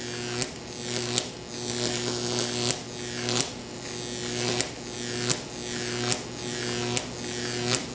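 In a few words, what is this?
electric arc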